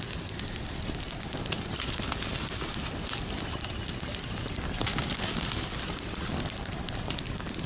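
Wood fire crackling, with frequent sharp pops and snaps scattered over a steady low rumble.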